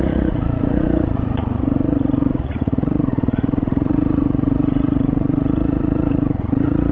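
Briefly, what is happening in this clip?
Dual-sport motorcycle engine running under way.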